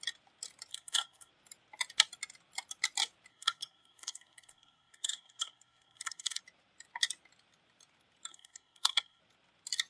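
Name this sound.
raindrops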